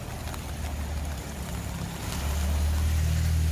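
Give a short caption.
Rainy street ambience: a steady hiss of rain and wet pavement, with vehicle engines passing close.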